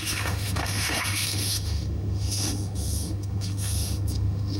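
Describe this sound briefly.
A sheet of paper being folded by hand on a table: soft, irregular rustling and fingers sliding along the paper to press the creases.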